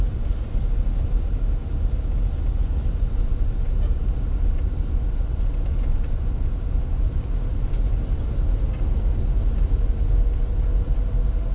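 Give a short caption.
Riding in a motorbike-drawn tuk-tuk: steady motorbike engine hum with road and wind noise, heavy in the low end.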